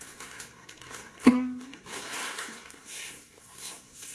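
A plastic snack packet crinkles as dry namkeen is poured into a steel pot of puffed rice and stirred by hand, giving crisp rustling and crunching throughout. About one and a half seconds in, a single sharp metallic clink rings briefly.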